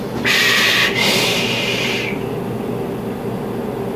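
A hard draw and exhale through a Geek Vape Athena squonk mod with dual alien coils: a breathy rush of air starting about half a second in and lasting nearly two seconds.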